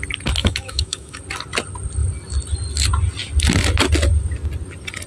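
Close-up handling noise from unhooking a small caught fish by hand: a string of clicks, crinkles and rustles, loudest about half a second in and again about three and a half seconds in.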